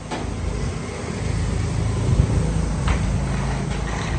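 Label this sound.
vehicle engine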